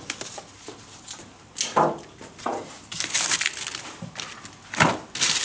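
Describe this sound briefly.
Fireworks packets and their paper and plastic wrappers handled inside a cardboard box: rustling and crinkling.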